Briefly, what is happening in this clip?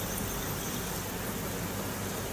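Steady low hum and hiss of an aquarium air pump running.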